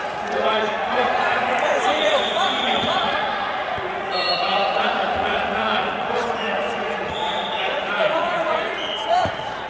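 Echoing sports-hall ambience at a wrestling meet: many voices talking and calling out at once, with occasional dull thuds of bodies on the wrestling mats, the loudest one near the end.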